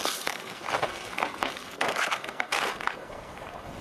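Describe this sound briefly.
Cats meowing.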